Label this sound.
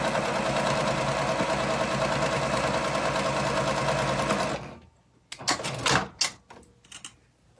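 sewing machine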